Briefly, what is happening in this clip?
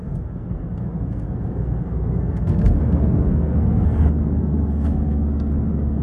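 Car driving along a road, heard from inside the cabin.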